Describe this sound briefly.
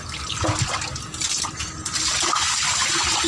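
Water splashing and wet rubber being rubbed by hand on a tractor tyre tube, coming and going in uneven swishes with a few sharp knocks. This is the water check for a puncture.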